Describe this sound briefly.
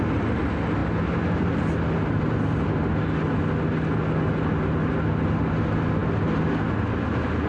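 Steady drone of a car travelling at highway speed, heard inside the cabin: tyre and engine noise with a low hum, unchanging throughout.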